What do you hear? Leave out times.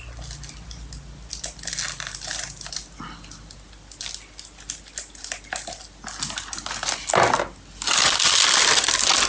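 Scissors snipping open small paper milk cartons, with the cartons and their plastic wrap crinkling and milk being poured from the cartons into a plastic jug.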